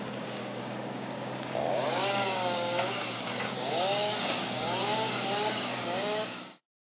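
Forestry machinery running: a steady engine hum with a whine that swings up and down in pitch again and again, growing louder and noisier about one and a half seconds in. It cuts off suddenly about six and a half seconds in.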